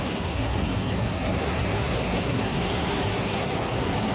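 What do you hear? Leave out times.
Steady rushing and churning of water around a round river-rapids raft as it rides along the rapids channel.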